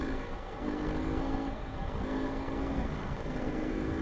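Single-cylinder motorcycle engine with an aftermarket Toruna exhaust, modified to sound louder, running loud and steady under way. Its note dips briefly about three times.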